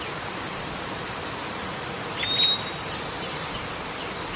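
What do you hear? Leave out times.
Steady rush of river water spilling over rocks.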